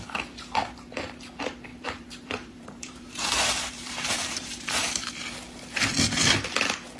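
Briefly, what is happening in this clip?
Crushed ice being bitten and chewed, a long run of sharp, uneven crunches, with packed ice crumbling as it is broken apart by hand.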